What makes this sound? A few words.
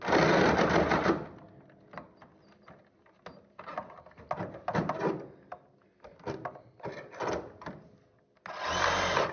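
power tool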